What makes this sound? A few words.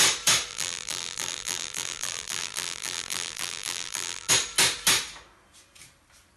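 hammer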